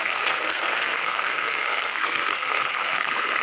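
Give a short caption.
Heavy rain falling steadily on paving and roofs, with rainwater running across flooded lanes.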